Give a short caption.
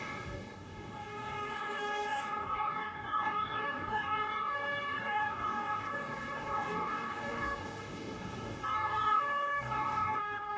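Police nationale two-tone sirens of several vans in convoy, each alternating between a high and a low note, overlapping out of step, over passing traffic.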